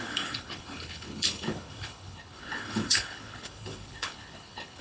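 Chopsticks clicking against ceramic plates and bowls while people eat: a few sharp, separate clinks, the loudest about three seconds in, between soft eating sounds.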